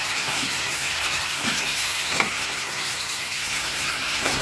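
Crabs sizzling in butter sauce in a wok as a spatula stirs them, with a few light knocks of the spatula against the shells and pan.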